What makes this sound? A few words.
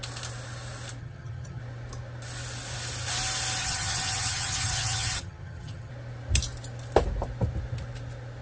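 power tool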